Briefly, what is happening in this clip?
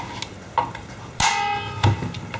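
Plastic clicks and knocks of 18650 lithium-ion cells being handled and pushed into the slots of a LiitoKala Lii-500 battery charger.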